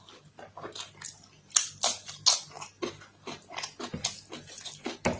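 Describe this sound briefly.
Close-miked chewing and biting: irregular wet mouth clicks and smacks from a man eating chicken curry and rice with his fingers.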